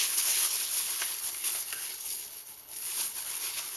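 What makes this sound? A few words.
plastic bag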